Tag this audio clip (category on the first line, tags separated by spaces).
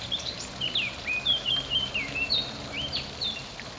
Soundscapes > Nature
ambience birds fountain